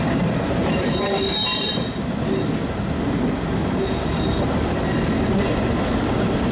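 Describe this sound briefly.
Passenger train running along the line, heard from an open coach window: a steady rumble of wheels on rail with clicks over the rail joints.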